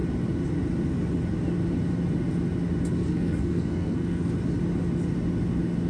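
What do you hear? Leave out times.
Steady cabin noise of a Boeing 737-800 in flight, heard from a window seat over the wing: a loud, even low rumble of its CFM56-7B engines and the airflow.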